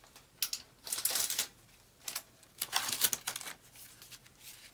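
Paper and card rustling in several short bursts as card pieces are handled and slid out of a paper pocket.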